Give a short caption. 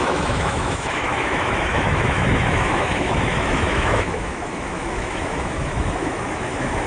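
Mountain stream rushing over a rock cascade.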